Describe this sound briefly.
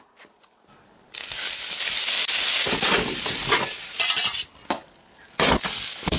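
Kitchen work sounds: clinks and knocks of a glass mixing bowl and utensils while bread dough is mixed and handled.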